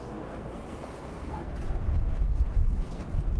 Aleksis Kiven katu, Helsinki, Suomi - Flea market ambient
Flea market Valtteri. Flea market ambient soundscape at Vallila storehouses.
Helsinki, Finland